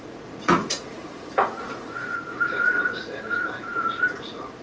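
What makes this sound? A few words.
whistling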